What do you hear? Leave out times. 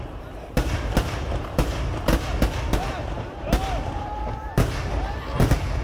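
Vedikkettu fireworks display.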